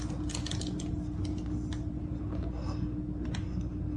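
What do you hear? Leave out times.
Packed cornstarch crunching and squeaking as fingers squeeze and break it.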